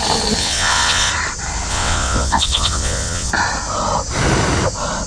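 Grilled squid being handled on a metal plate and pulled off bamboo skewers: rustling, with a quick run of sharp clicks about two and a half seconds in and a few lighter clicks after, over a steady high insect buzz.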